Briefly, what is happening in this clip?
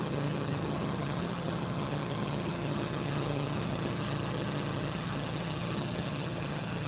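A small boat's motor running steadily: a constant engine drone that does not rise or fall.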